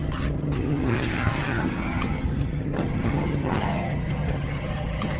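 Dirt bike engine being revved hard and backed off again and again as it is ridden over jumps, its pitch rising and falling several times.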